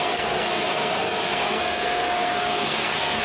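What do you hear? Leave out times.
Canister vacuum cleaner running steadily as its floor nozzle is worked over the floor: a constant rush of air with a steady whine.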